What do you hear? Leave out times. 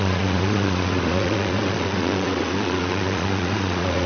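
JR Shikoku 8600 series electric express train standing with a steady low hum from its equipment.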